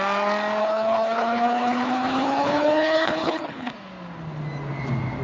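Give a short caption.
Engine-swapped Subaru Impreza coupe drifting. The engine revs climb and fall again and again, with sudden drops in revs, and its tyres squeal as they slide.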